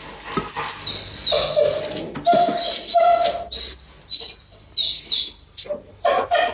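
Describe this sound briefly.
A dog whining in thin, high-pitched tones, broken by short whimpering yelps, begging as it waits for food.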